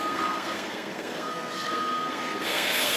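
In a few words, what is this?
power tool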